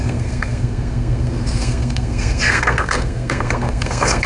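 Paper rustling and soft clicks of a picture book's page being handled and turned, through the second half, over a low steady room hum.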